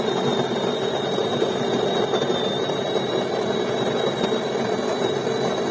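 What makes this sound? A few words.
coffee machine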